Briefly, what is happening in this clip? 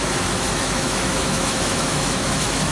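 Codimag Viva 340 waterless offset label press running, a steady mechanical whir and rumble with a faint steady tone.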